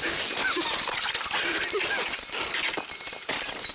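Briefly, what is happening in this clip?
Night chorus of frogs and insects: many short chirping calls over steady high-pitched insect trills.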